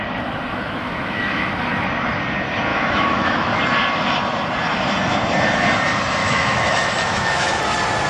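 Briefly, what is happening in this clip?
Airbus A320-family airliner's jet engines on final approach as it flies close past.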